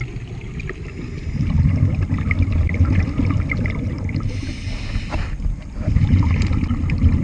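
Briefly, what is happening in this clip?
Scuba diver breathing through a regulator underwater: a hiss on each inhale.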